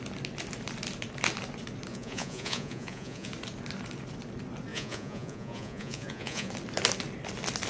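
A plastic bag crinkling in irregular crackles as it is handled and pulled open, with a few louder rustles near the end.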